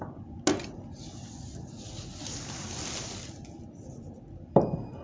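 Handling noises on a tabletop: a knock about half a second in, a rustle of satin cloth and plastic lasting a couple of seconds, then a sharper knock with a short ring, the loudest sound, as the potted arrangement and its cloth are moved about.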